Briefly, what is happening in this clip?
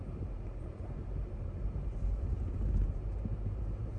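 Car driving steadily along a road, a constant deep rumble of engine and tyre noise heard from inside the cabin.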